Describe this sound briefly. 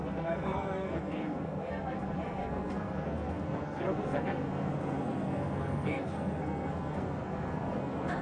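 Detroit Diesel Series 50 engine of a 2001 Gillig Phantom transit bus running steadily.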